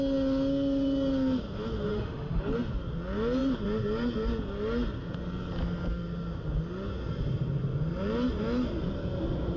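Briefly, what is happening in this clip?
Snowmobile engine under the rider, revved up and down again and again as the throttle is worked in deep snow.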